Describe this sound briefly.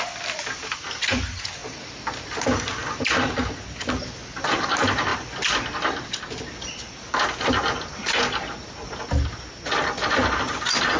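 Irregular knocks, clicks and clunks of tools and timber being handled on a deck frame.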